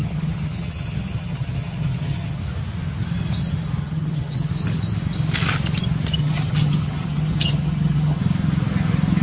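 Outdoor ambience: a rapidly pulsing high insect buzz for about two seconds, then a run of short, quick high chirps, over a steady low hum.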